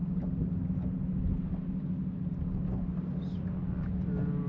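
Steady low hum of a boat's motor running, with rumble beneath it.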